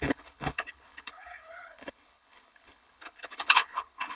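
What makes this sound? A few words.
wood knocks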